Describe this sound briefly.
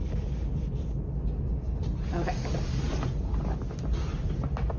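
A reusable tote bag rustling as it is lifted and moved, with a few light clicks and knocks of handling, over a steady low hum.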